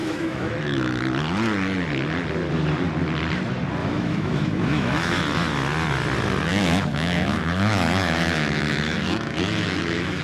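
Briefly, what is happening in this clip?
Several motocross bikes' engines revving up and down on the track, their pitch rising and falling over and over as the riders open and close the throttle, with more than one bike heard at once.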